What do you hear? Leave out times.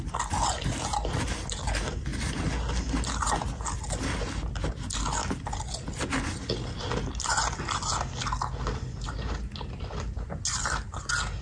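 Soft, powdery ice being scooped with a spoon and chewed.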